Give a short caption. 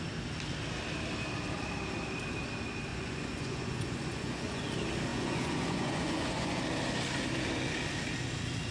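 Outdoor ambience dominated by a steady low rumble of distant road traffic.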